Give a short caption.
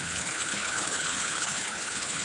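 Märklin H0 model SBB Crocodile electric locomotive running on the layout's track: a steady motor whine with wheels rattling over the rails.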